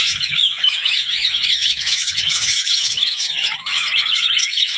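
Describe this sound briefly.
Budgerigars chattering continuously, a dense stream of rapid high-pitched chirps and warbles.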